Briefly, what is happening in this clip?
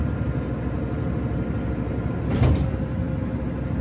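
Mack LR rear-loader garbage truck at work.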